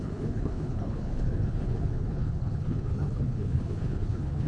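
Seoul Subway Line 2 train running: a steady, loud low rumble.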